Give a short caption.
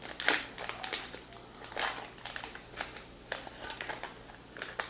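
Crimped wrapper of a 2016 Allen & Ginter baseball card pack crinkling and tearing as it is opened by hand.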